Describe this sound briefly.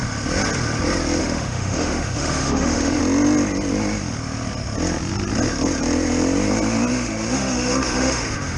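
Enduro dirt bike engine, heard from the rider's helmet camera, with the revs rising and falling repeatedly as it is ridden. Occasional knocks come from the bike over the ruts.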